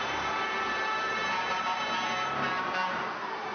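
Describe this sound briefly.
Trucks passing close by sounding loud multi-tone air horns in long held chords over a low engine rumble.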